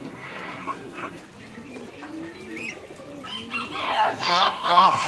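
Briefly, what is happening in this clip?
A flock of domestic geese and Muscovy ducks calling, with many short honks and squawks overlapping, some with a quavering pitch.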